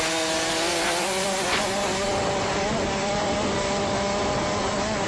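Husqvarna TC 50 two-stroke 50cc motocross bike accelerating hard off the start, its engine held at high revs with the pitch creeping up, with wind rushing past the onboard microphone.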